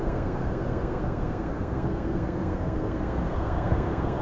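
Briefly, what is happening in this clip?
Steady engine and road noise of a moving vehicle, heard from inside it as it drives.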